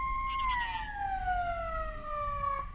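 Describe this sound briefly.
Emergency vehicle siren wailing loudly: each cycle jumps up in pitch, holds briefly.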